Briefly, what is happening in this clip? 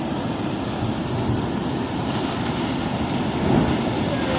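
Sea surf washing against shore rocks, with wind rushing over the microphone.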